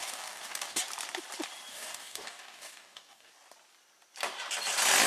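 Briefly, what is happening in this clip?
A rail buggy's Volkswagen engine winds down and cuts out, leaving a few light clicks and knocks in near quiet.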